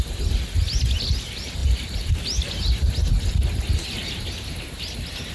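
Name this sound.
outdoor ambience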